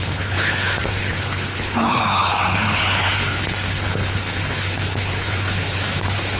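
Surface noise of an early-1930s optical film soundtrack: steady hiss and a low hum, with scattered crackles and pops. A brief, faint, louder sound comes about one and a half seconds in.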